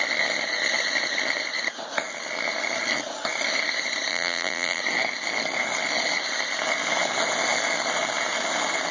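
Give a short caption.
Homemade waste-oil forge burner running with a steady roar of flame, while a hose-fed gas torch heats its oil vaporiser.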